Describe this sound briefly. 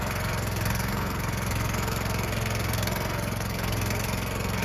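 Craftsman lawn tractor engine running at a steady speed while the converted six-wheel tractor is driven slowly.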